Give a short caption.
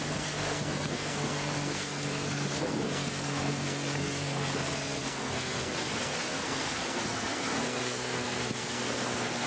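Motorboat engine running at cruising speed, its steady note shifting slightly in pitch now and then, with water rushing past the hull and wind buffeting the microphone.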